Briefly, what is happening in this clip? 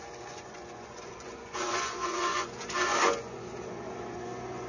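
Forage chopper running with a steady machine hum, broken by short loud bursts as elephant grass is fed through and chopped.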